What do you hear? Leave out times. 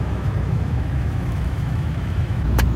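Large knife chopping and slicing the husk off a palmyra palm fruit held in the hand.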